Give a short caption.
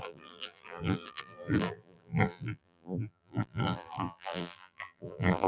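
Wet mash squelching in short, irregular bursts as a hand squeezes and kneads it in a bucket.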